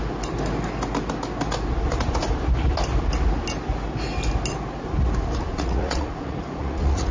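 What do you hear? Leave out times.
Hand-held vegetable peeler scraping the skin off a bottle gourd: a run of short, irregular scraping clicks, one for each stroke of the blade.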